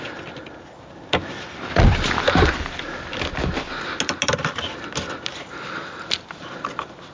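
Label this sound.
woodworking hand tool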